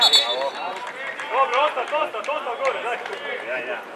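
Men's voices calling and shouting across a football pitch, with a short, high referee's whistle blast just after the start.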